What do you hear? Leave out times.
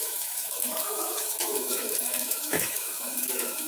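Tomato dosa batter sizzling softly on a hot iron tawa, a steady hiss with scattered faint crackles.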